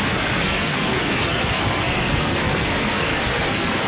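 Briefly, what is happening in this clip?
Steady road noise from a car driving across a bridge: an even hiss of tyres and wind, with a thin steady high tone over it.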